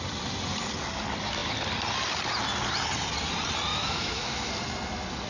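1/18-scale RC truck with a 370–380 size brushed electric motor running flat out on asphalt: a rush of motor whine and tyre noise, loudest about two seconds in as it passes close, then a thinner whine falling in pitch.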